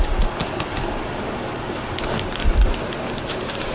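A cat padding over a bamboo floor mat and rubbing its head against the camera: soft taps and rustles, with a dull bump about half a second in and another about two-thirds of the way through.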